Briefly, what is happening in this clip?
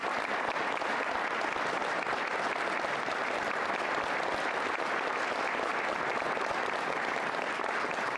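Audience applauding.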